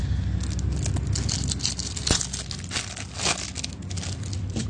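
Clear plastic wrapper of a trading-card pack being torn open and crumpled by hand: an irregular run of sharp crinkling crackles.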